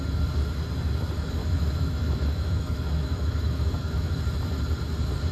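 Saucepan of potatoes in salted water at a vigorous, foaming rolling boil on a gas burner: a steady bubbling with a low rumble.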